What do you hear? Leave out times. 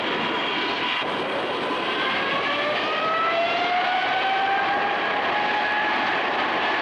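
Boeing 777-300ER's GE90-115B turbofan engines spooling up for takeoff.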